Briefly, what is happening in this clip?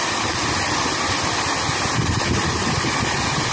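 Steady rushing of river water pouring over a small weir, with scattered low thumps of wind on the microphone.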